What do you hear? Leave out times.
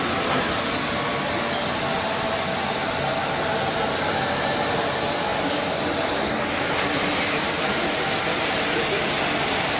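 Steady hiss of a street-food stall's kitchen around a dosa griddle.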